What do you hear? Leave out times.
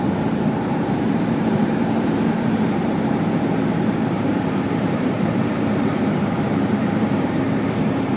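Small propeller airplane's engine and propeller droning steadily inside the cabin on final approach, with a constant rush of wind noise.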